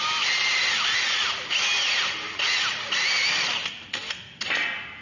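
DeWalt brushless cordless drill running a 4 mm twist bit into an aluminium channel handle, its whine rising and falling as the bit cuts, with two brief dips. The motor stops about four seconds in, followed by a few short bursts near the end.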